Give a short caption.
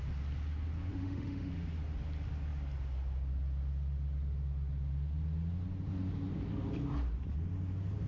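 A Dodge Challenger R/T's 5.7-litre HEMI V8 running at low speed on a mountain climb, heard from a hood-mounted camera with wind noise.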